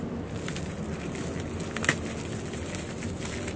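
Bubble-wrapped parcel handled by hand: faint crinkling of the bubble wrap and packing tape, with one sharp click about halfway through.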